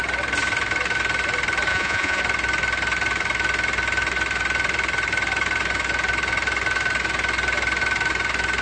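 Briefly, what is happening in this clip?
Mahindra 475 DI tractor's four-cylinder diesel engine idling steadily, with a steady high whine running over it.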